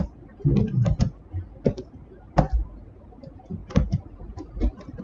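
Computer keyboard keys clicking at irregular intervals as numbers are typed into a running console program.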